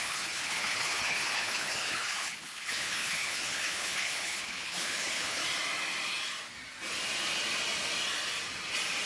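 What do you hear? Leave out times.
Southern Pacific 4449, a GS-4 4-8-4 steam locomotive, moving close by with a loud steady rush of steam hiss.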